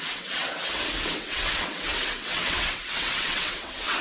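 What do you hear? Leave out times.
Paint roller on an extension pole rolling paint onto a wall: a soft swishing rub that swells and fades with each stroke.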